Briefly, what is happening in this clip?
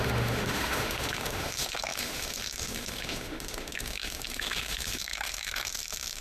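Water from melting snow and slush dripping and trickling: many small irregular drips and wet splashes over a faint steady trickle.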